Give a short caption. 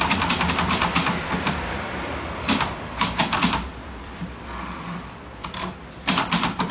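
Manual typewriter being typed on fast.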